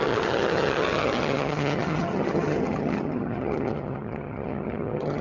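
Low-flying fighter jet passing, its engine roar loud and continuous with a sweeping, phasing whoosh, easing off a little about three and a half seconds in.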